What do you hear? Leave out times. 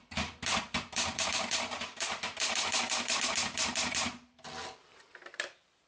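Torpedo model 20 portable typewriter. A few scattered clicks as a sheet of paper is wound in.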